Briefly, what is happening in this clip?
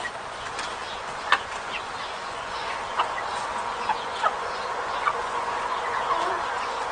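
A flock of chickens clucking softly while they peck at scattered grain on gravelly ground, with frequent sharp, irregular taps.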